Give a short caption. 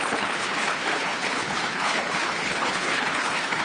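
A concert audience applauding, a dense, steady clapping at an even level.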